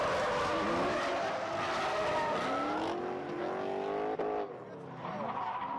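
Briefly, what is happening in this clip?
Drift car engines revving up and down.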